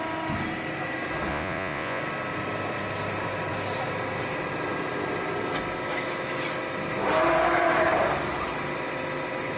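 CNC press brake running: a steady hum from its Siemens-driven Hoerbiger hydraulic system and servo drives, with a louder rushing surge lasting about a second roughly two-thirds of the way through as the machine moves.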